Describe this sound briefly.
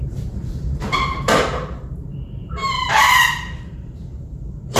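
Hinged side shelf of a metal clinical trolley being raised into place.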